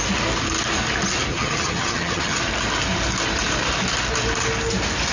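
Shopping cart rolling over a concrete store floor, its wheels and basket rattling in a quick irregular clatter over a steady low background hum.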